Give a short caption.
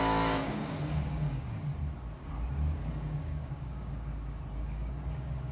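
GM LS3 6.2-litre V8 with a small Whipple supercharger running at wide-open throttle under load on an engine dyno, its pitch climbing steadily through the rev range toward about 6,400 rpm.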